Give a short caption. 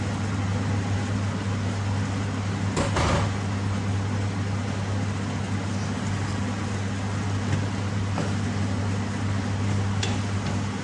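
Wooden spatula knocking and scraping against a stainless steel pot as vegetable rice and fried egg are mixed.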